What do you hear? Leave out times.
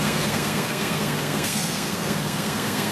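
Steady din of corrugated box-making machinery and roller conveyors on a factory floor: a dense mechanical noise with a low hum.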